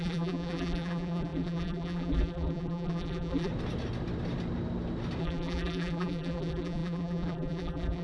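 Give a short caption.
Electric train on the Schynige Platte rack railway descending the mountain: a steady hum of motors and rack gearing over a low drone, with clicks from the wheels and track now and then.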